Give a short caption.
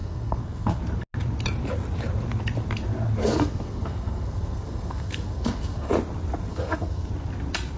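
Close-up eating sounds: irregular wet lip smacks, sucking and chewing as braised fish is picked off the bones with chopsticks and eaten, over a steady low hum.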